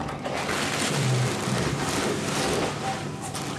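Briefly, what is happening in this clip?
Rustling of plastic wrap and foam packaging in a cardboard box, with irregular knocks and bumps as a rear shock absorber is lifted out and handled.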